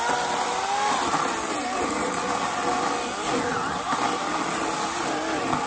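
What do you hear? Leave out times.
Homelite 14-inch 9-amp electric chainsaw cutting through a fallen locust log, its motor pitch sagging and recovering as the chain bites into the wood.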